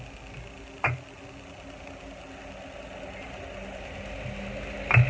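Red clay bricks knocking against each other as they are picked up and stacked: a sharp clack at the start, another about half a second in, and the loudest near the end. A steady low hum, like a motor running, slowly grows louder underneath.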